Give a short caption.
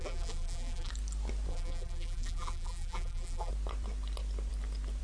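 Close-miked biting and chewing of dry, crumbly pieces of edible clay coated in a moist clay paste: irregular crisp crunches and wet mouth clicks.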